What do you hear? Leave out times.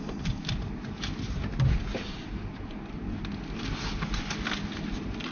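Black+Decker heat gun blowing steadily.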